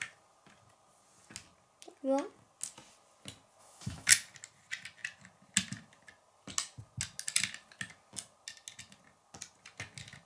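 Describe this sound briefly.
Plastic Lego pieces clicking and tapping as a small Lego car is handled and set down on a wooden tabletop: sharp, irregular clicks throughout.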